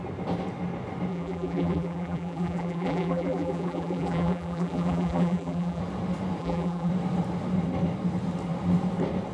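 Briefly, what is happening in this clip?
Izukyu Resort 21 electric train running at speed, heard from the front cab: a steady running hum with scattered clicks of the wheels over rail joints.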